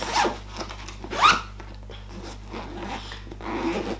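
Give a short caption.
Zipper on a fabric sports bag pulled in several short strokes.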